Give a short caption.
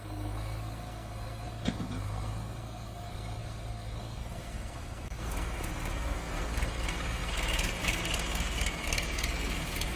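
Eicher 551 tractor's diesel engine idling steadily.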